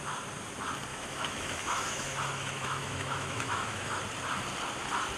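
Steam chuffing from the sound decoder of an OO gauge GWR pannier tank model locomotive, played through its small speaker as it hauls a train of wagons: an even beat of about two chuffs a second.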